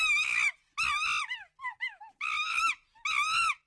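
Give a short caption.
Monkey calling: a few short, quiet downward chirps.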